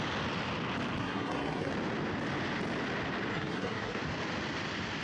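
Aerial fireworks bursting in a dense, unbroken barrage, overlapping bangs with sharp cracks standing out from time to time.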